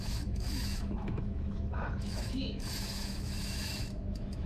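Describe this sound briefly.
Spinning reel's drag ratcheting in spurts as a hooked fish pulls line off under the pier, just before the line breaks on a snag.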